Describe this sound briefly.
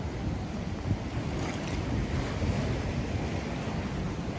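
Small sea waves breaking and washing up a sandy shore, a steady rush of surf, with wind rumbling and buffeting on the phone's microphone.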